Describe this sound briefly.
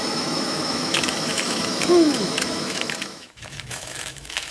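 Gas camp-stove burner hissing steadily under a wire stovetop toaster, with light clicks and a short squeak as toast is lifted off the rack.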